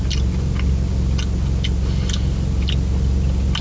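A man chewing a soft, breaded pizza roll, soggy rather than crunchy, with small scattered mouth clicks, over a steady low hum.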